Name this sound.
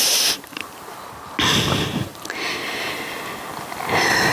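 breathing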